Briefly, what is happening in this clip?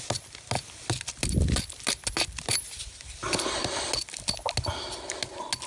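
Rock pick tapping and chipping at a soft, decomposed basalt wall.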